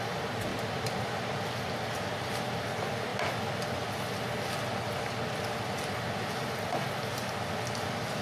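Baby spinach hissing softly as it wilts in butter in a hot skillet while it is stirred with a plastic spatula. A few sharp clicks of the spatula against the pan, the loudest about a third of the way in and another about two-thirds in.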